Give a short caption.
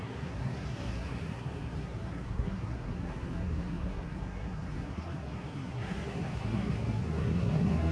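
Road traffic: vehicle engines passing close by, rising and fading over a steady low rumble.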